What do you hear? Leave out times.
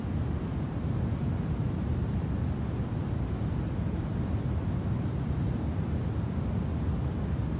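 Steady soft noise, an even hiss weighted toward the low end, with no tones, clicks or changes in level.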